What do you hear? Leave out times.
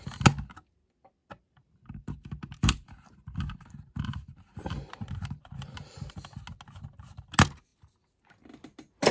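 A screwdriver turning out the centre screw from the baseplate of a die-cast toy car, with irregular small clicks, scrapes and handling knocks as the car is held and turned.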